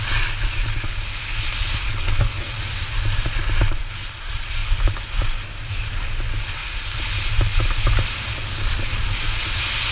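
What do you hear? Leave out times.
Wind buffeting a moving action camera's microphone as a low rumble, with edges hissing and scraping over packed snow down a steep slope. The scraping swells and fades with each turn.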